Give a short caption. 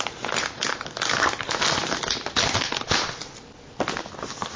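Crinkling and rustling of a paper bag of almond flour being handled and tipped to pour flour into a glass measuring cup.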